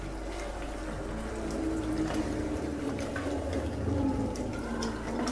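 Chicken and thick masala frying in oil in an aluminium pot, a steady sizzle, while a wooden spatula stirs and scrapes it with scattered taps against the pot. The Kolhapuri chilli powder has just gone in and is being fried into the masala.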